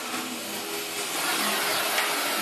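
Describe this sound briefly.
Cutting torch hissing steadily as it cuts through the steel of a car's front wheel hub.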